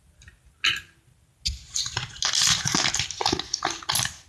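Folded paper purse rustling and crinkling in the hands as it is squeezed and opened: a short crackle about half a second in, then a longer run of dense crinkling from about one and a half seconds in, ending with a sharper crackle.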